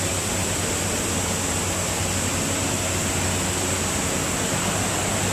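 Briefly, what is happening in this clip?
Steady background noise of a tire shop: a constant low machinery hum under an even hiss, with no distinct events.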